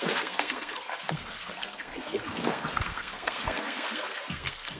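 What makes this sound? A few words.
canoe paddle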